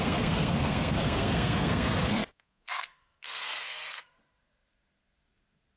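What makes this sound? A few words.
rain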